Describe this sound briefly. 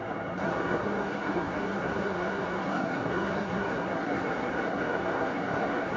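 Metal lathe running and cutting grooves into a thick steel bar under dripping coolant: a steady mechanical hum with several fixed tones and a noisy cutting texture.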